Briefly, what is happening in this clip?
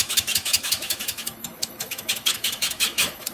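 A turning tool cutting a piece of bamboo spinning on a wood lathe: a rapid, even clatter of ticks in runs broken by short pauses, over the lathe motor's steady hum.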